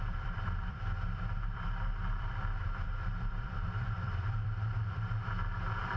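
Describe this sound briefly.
Ikarus C42 ultralight's 100 hp Rotax 912 four-cylinder engine and propeller running steadily at cruise power in flight, heard from outside the cabin with airflow on the microphone.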